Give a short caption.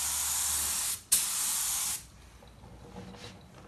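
Iwata LPH 80 gravity-feed spray gun spraying paint in a series of hissing bursts as the trigger is pulled and released.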